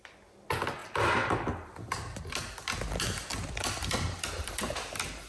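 Blue-and-gold macaw's claws tapping on a marble tabletop as it walks, a run of sharp irregular taps a few a second, after one loud knock about a second in.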